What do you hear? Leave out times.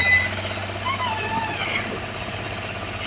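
Building-site hand-tool work.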